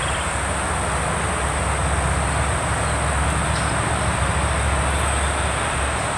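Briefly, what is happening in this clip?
Steady high-pitched insect trill, like crickets, over a low steady rumble of outdoor background noise.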